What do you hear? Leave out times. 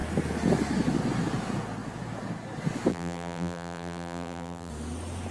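Car driving slowly, heard from inside the cabin: a steady low engine hum, with irregular gusts of wind buffeting the microphone.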